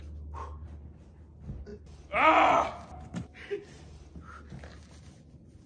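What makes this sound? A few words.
human gasp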